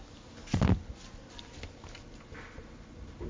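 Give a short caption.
Clicking at a computer.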